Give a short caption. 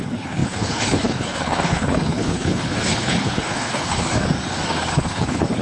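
Twin-turbine CHC Scotia Puma helicopter taxiing on the ground with its rotors turning: a steady high turbine whine over the rapid chop of the main rotor.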